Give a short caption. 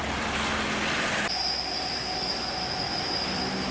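Heavy diesel trucks and motorcycles passing along a highway: a deep engine rumble with tyre noise.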